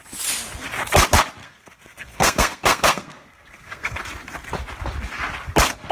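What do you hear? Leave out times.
Open-division race-gun pistol firing rapid pairs of shots through a competition stage, with short pauses between strings as the shooter moves.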